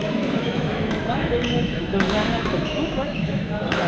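Badminton rackets striking shuttlecocks: several sharp cracks at uneven intervals, over a steady murmur of players' voices.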